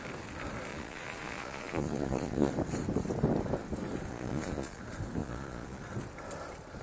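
Mountain bike riding on a dirt singletrack: tyres rolling and the bike rattling with many small clicks, busier about one and a half seconds in, with wind on the microphone.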